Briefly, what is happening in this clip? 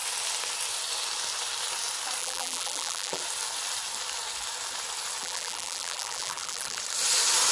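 Onions and ginger, cumin and coriander paste frying in ghee in a metal wok, sizzling steadily while a steel spatula stirs and scrapes, with scattered clicks of the spatula on the pan.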